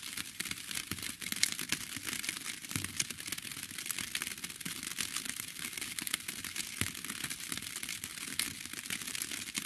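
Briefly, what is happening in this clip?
Steady rain: an even hiss with a dense scatter of sharp ticks from individual drops striking.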